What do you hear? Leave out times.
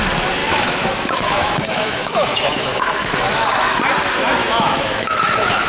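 Pickleball paddles hitting the plastic ball, a string of short sharp pocks scattered irregularly from play on several courts, over a steady babble of players' voices in a large indoor hall.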